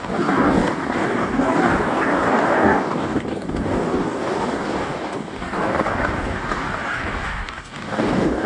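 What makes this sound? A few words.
skis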